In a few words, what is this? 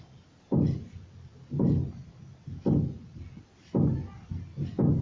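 knocking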